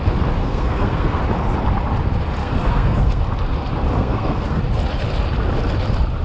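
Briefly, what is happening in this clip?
Steady rush of wind buffeting the microphone of a camera on a moving road bike, mixed with road noise from riding on asphalt.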